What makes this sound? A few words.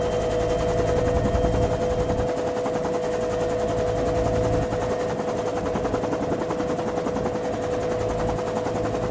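minigun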